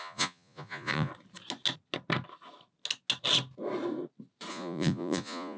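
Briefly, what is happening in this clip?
Small neodymium magnetic balls clicking and clacking as blocks of them snap together and are pressed into place, in quick clusters of sharp clicks over a softer rattle of the balls shifting against each other.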